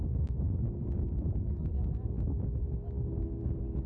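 A passenger boat's engine running steadily under way, a deep rumble with a steady hum, with wind buffeting the microphone.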